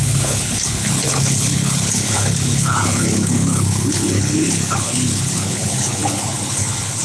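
A motor vehicle engine running, a steady low drone that swells a little around the middle. Faint light clinks of a metal spoon against the steel batter cup come through now and then.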